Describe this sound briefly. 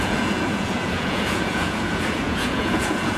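A 2ES6 'Sinara' electric locomotive sounds its horn: one long blast.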